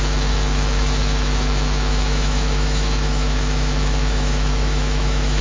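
Steady electrical hum with a background hiss, the recording's noise floor; nothing else happens.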